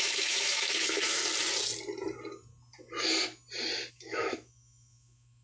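Water running from a tap into a bathroom sink, cut off about one and a half seconds in. Three short swishing splashes follow.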